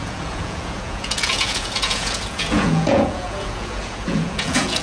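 Metal cooking utensils clinking and scraping against cookware in irregular clusters, over a steady low hum.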